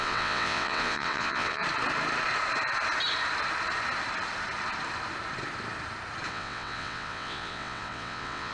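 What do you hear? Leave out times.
Motorcycle riding slowly through traffic on a wet, flooded road, with a steady mix of engine and road noise that swells and fades.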